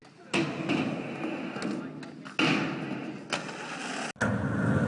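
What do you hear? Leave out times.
Skateboard wheels rolling on concrete and on a ramp, with sharp board knocks from tricks being popped and landed. The sound changes abruptly several times.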